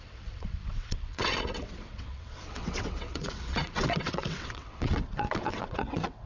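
Wicker picnic basket being handled: its lid is lifted and a plate and a bag of tortillas are taken out, making a quick run of creaks, knocks and clinks against the wooden table.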